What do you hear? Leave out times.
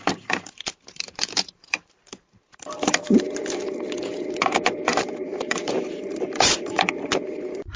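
Clicks, taps and scraping of tools on the plastic and metal housing as a DeWalt DCN660 cordless finish nailer is taken apart.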